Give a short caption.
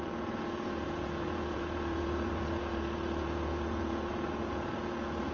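Motorboat engine running steadily at cruising speed, an even hum with a constant pitch and the rush of water along the hull.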